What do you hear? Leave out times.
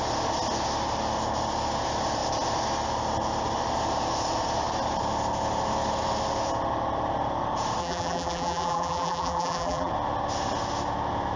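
Pro-Tek 4000 HVLP gravity-feed spray gun hissing as it sprays base coat at about 25 PSI. The air stops briefly several times as the trigger is let off between passes.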